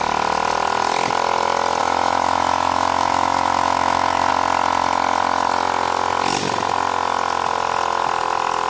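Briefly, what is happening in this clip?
Clicks and taps.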